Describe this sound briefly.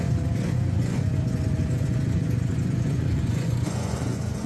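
Two-stroke Kawasaki Ninja engine in a drag bike being revved on the throttle.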